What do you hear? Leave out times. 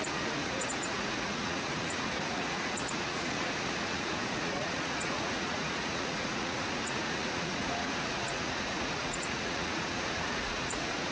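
Steady rush of a waterfall: white water pouring over a low river falls, an even unbroken roar at a constant level.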